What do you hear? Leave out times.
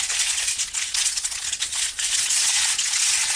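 Thin clear plastic packaging bag crinkling as it is pulled open and worked off a compact hair dryer. A few scattered crackles come first.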